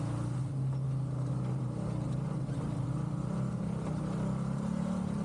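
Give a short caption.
A motor vehicle's engine running continuously under way, its pitch rising and falling gently with the throttle.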